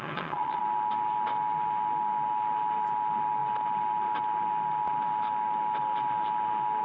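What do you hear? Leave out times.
Emergency Alert System attention signal: two steady tones sounding together, heard over AM radio with static hiss and crackle underneath.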